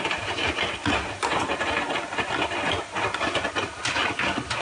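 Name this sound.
washing machine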